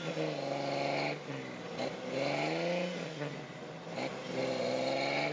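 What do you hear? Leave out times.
A Jeep Cherokee's engine revved in repeated surges.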